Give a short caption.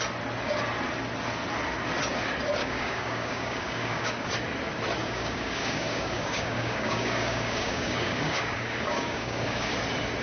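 Rotary pouch-packing machine running.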